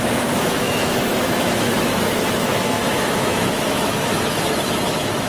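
Radio-controlled model truck running, a steady mechanical noise that fades in just before and dies away after.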